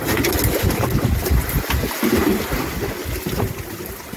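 Wind buffeting the microphone over water noise aboard a fishing boat, with a few light knocks.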